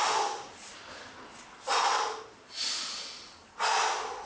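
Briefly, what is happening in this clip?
A man's heavy, forceful breathing from exertion.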